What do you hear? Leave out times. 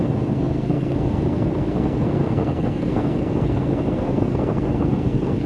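Motorcycle engine running at a steady, even speed, heard from the rider's seat.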